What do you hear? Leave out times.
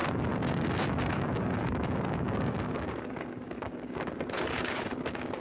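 Wind buffeting the phone's microphone on a moving motorboat, over a steady low drone from the boat's motor.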